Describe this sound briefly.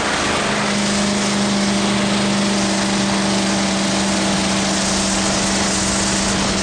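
Jet boat's 458 Chevy V8 running steadily under way, its engine note holding with small rises and dips, over the rush of water and wind.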